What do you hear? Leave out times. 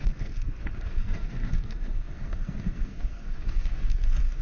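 Mountain bike descending fast on a rough dirt and gravel trail: tyres crunching over the ground with constant rattling and knocks from the bike over bumps, under a heavy rumble of wind on the microphone.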